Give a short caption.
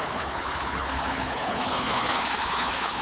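Street traffic noise: a steady rush of passing road vehicles, with tyre and engine noise.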